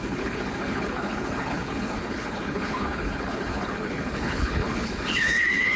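Steady low rumble of a tractor's engine running. A short high tone sounds near the end.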